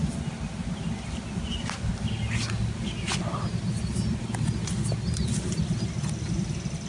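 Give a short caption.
Near-quiet outdoor pasture ambience.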